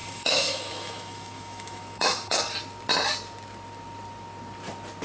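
Metal ladle clinking as stir-fry is scraped out of a wok onto a plate: one sharp clink about half a second in, the loudest, then three more quick clinks a couple of seconds later.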